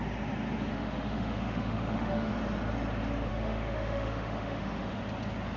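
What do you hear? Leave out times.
Classic Mini's four-cylinder engine idling steadily with the car standing still.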